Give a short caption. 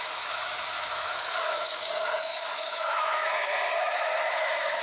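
A garden hose jet sprays water onto an amplifier's circuit board and metal chassis, making a steady hiss and spatter as it rinses off river mud.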